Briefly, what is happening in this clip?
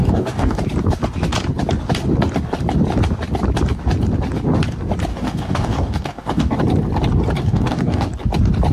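A ridden horse's hooves striking the ground in a continuous run of hoofbeats.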